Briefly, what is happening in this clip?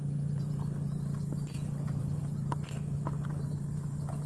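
Insects chirring steadily in a high-pitched chorus over a steady low hum, with scattered faint ticks and rustles.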